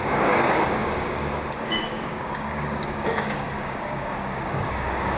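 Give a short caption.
Street traffic.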